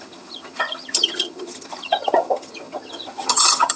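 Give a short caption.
A flock of hens clucking.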